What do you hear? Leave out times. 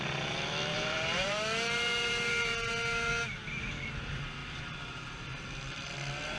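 Tuned 70cc two-stroke Minarelli scooter engine with a 2Fast cylinder and HK expansion exhaust, revving hard on track.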